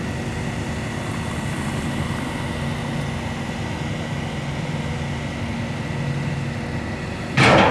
Yainville, France - Yainville ferry
The Yainville ferry, charging cars. At the end, the horses arrive.